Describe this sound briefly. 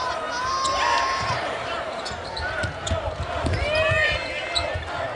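Basketball being dribbled on a hardwood court, with the short, repeated squeaks of sneakers on the floor and a steady murmur from the arena.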